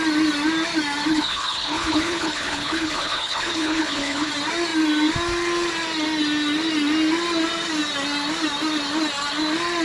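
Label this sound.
oscillating multitool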